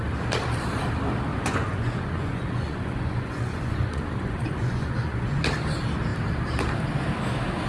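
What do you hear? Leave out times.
Burpees on a concrete floor.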